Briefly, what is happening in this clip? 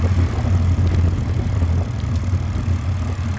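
Riding noise picked up by a bicycle-mounted action camera: steady low wind rumble on the microphone with tyre and road noise.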